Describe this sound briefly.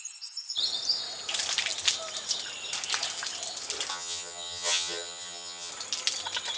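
Outdoor ambience: birds giving short whistled chirps over a steady high insect drone, with a scatter of sharp clicks and knocks.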